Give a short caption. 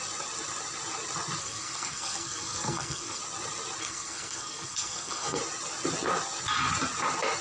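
Minced meat (qeema) with onions and tomatoes cooking in a wok with a steady low hiss as its water cooks off.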